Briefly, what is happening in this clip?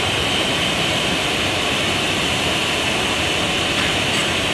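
Boeing 737-800's CFM56 jet engines running at idle during pushback.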